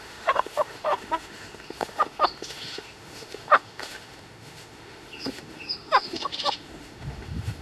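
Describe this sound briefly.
A chicken held upside down by its legs squawking and clucking in short, irregular calls.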